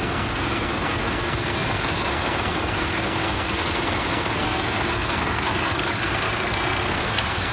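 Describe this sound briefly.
Old tractor engines running at low revs, a steady loud rumble.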